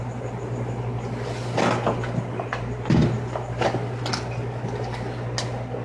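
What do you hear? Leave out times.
Sharp clicks and knocks of small plastic makeup containers being handled, closed and set down.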